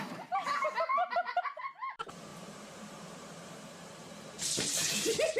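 A person laughing in quick repeated bursts for about two seconds. After that comes a steady hiss of background noise, and near the end a loud noisy stretch with short rising and falling tones.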